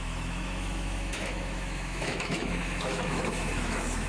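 Engine of an excavator at a road-works dig running steadily at a low, even speed, with a few short knocks of broken concrete and stone about one and a half seconds in and again past the middle.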